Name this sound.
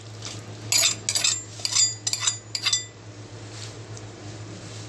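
spoon and pot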